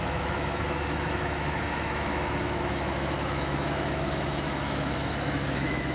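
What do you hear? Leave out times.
Kubota tracked combine harvester's diesel engine running steadily as the machine drives through the field.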